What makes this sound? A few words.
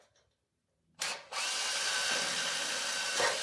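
cordless drill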